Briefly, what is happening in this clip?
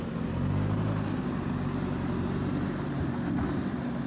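JCB 3DX backhoe loader's diesel engine running as the machine drives and works the loader bucket on loose soil.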